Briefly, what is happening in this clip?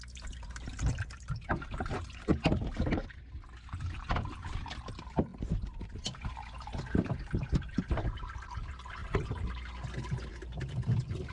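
Speed transducer being twisted and worked loose by hand in its through-hull fitting, with many clicks and knocks of handling.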